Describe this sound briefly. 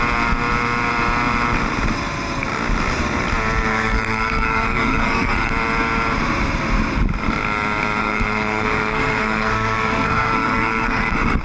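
Small 60/80cc motorbike engine running as it rides along, over a rushing haze of wind on the microphone. Its steady note drops away and comes back several times.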